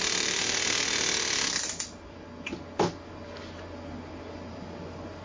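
Flex-shaft hammer handpiece running steadily against a ring's channel setting, tapping the metal down to tighten the diamonds; it stops about one and a half seconds in. One sharp click follows about a second later.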